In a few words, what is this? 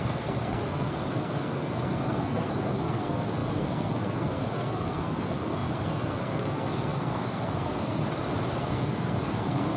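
boat engine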